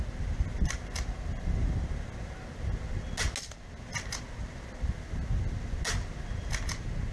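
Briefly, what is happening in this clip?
About a dozen sharp, irregularly spaced clicks, some in close pairs: shots from a UKArms V61 spring-powered airsoft Skorpion and BBs striking the target. A low rumble runs underneath.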